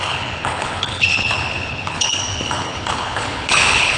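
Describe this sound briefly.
Table tennis rally.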